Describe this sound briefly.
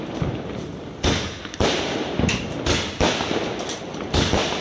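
A 120-shot aerial fireworks cake firing shot after shot.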